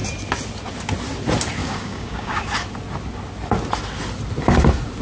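Soft rustling and light taps of a picture book being handled and held up close to the microphone, with two louder short knocks about three and a half and four and a half seconds in.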